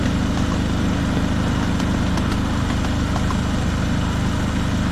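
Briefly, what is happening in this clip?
Engine of a 7¼-inch gauge ride-on diesel-outline locomotive running at a steady speed as it hauls the train along the track, a constant low drone that grows slightly louder.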